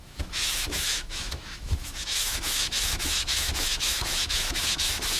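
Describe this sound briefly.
Fluffy cloth rubbing over an oil-finished walnut block.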